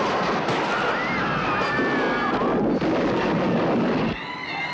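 Film soundtrack of a fairground explosion and collapse: a dense din of blast and crashing debris with people screaming over it. About four seconds in it cuts to a quieter stretch of wind whistling.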